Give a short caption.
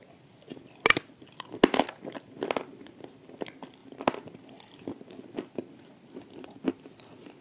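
A person biting and chewing crunchy pieces of chalk coated in wet grey clay: irregular sharp crunches.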